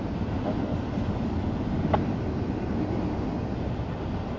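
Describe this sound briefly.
Double-stack intermodal freight train rolling past, a steady rumble of wheels on rail, with three sharp knocks spread through it.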